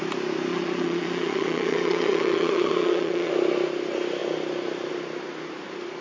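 A motor vehicle's engine running, growing louder to a peak about two to three seconds in and then fading away.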